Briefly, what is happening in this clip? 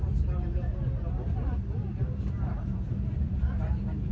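KTMB Shuttle Tebrau train running, heard from inside the carriage: a steady low hum and rumble.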